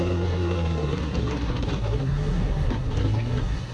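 A vehicle engine running with a low drone that rises and falls in pitch a couple of times, under a steady rush of noise.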